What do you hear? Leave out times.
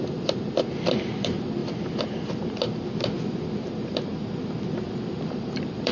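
A small screwdriver driving screws into a servo mount: a scattered run of light clicks and ticks as the tip works in the screw heads, over faint steady room noise.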